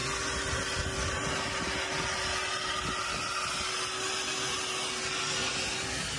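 A machine or motor running steadily nearby: an unbroken rushing noise with a constant mid-pitched hum through it, unchanging throughout.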